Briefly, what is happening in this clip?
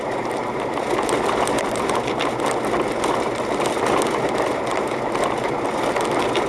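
Car interior noise while driving on a snow-covered road: steady tyre and engine noise with a dense run of small clicks and rattles.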